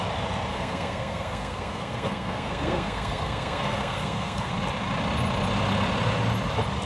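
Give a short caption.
Slow city traffic heard from inside a car: minibus and car engines running with a steady low rumble.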